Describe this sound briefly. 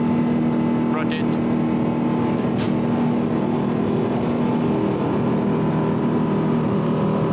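Airbus A350-900's Rolls-Royce Trent XWB turbofans spooling up to takeoff thrust, heard from inside the aircraft.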